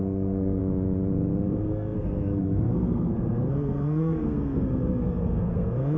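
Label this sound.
snowmobile engine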